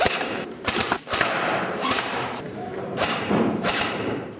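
Airsoft rifles firing: about eight sharp cracks at irregular intervals, some trailing a short echo in the bare brick rooms.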